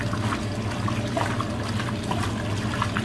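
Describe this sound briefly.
Brastemp Luxo Linea Venezia 4 kg washing machine filling its tub: water steadily pouring and trickling in with small splashes, over a steady low hum.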